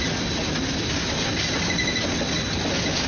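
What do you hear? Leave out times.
Steady running noise inside the cab of steam locomotive No. 630, a 2-8-0, under way: a loud, unbroken din of wheels on the rails and the rattle of the engine.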